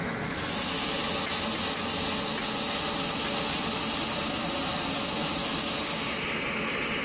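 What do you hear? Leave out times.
A steady rushing, engine-like mechanical noise that changes tone abruptly several times, with no single clear event.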